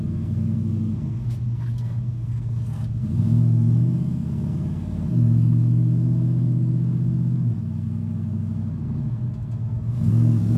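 Small-block Chevy V8 in a 1977 Chevy C10, heard from inside the cab through Patriot headers and Flowmaster Hushpower HP-2 mufflers. It is driving and accelerating: the exhaust note climbs and drops several times, loudest about three and a half and five and a half seconds in and again near the end.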